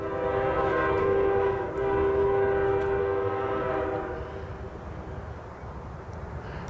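CSX ES40DC diesel locomotive's Nathan K5HL five-chime air horn sounding two long blasts, the second following right after the first about two seconds in. The horn ends about four and a half seconds in, leaving the low rumble of the approaching locomotive.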